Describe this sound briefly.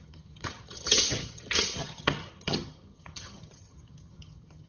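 A large mass of glossy slime being kneaded and squeezed by hand, giving wet squelches and sticky crackles. They come in irregular clusters with short pauses between them.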